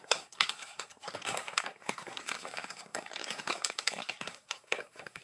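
Origami paper crinkling and rustling as it is opened out and worked along its creases by hand, in many short, irregular crackles.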